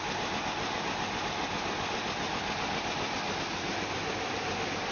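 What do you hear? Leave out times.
Many Picanol weaving looms running at once in a weaving hall: a loud, steady machine noise that never lets up.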